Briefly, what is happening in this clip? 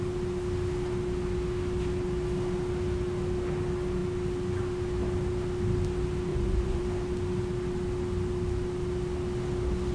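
A steady single-pitch hum, with a few soft knocks and clinks as altar vessels are handled.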